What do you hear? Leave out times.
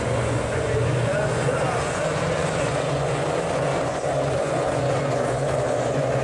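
Renault Clio rallycross cars racing round the circuit, several engines heard at once, their pitch rising and falling with gear changes and passes.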